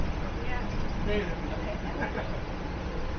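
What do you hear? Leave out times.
Steady low rumble of a moving city bus heard from inside the cabin, with indistinct passenger chatter over it.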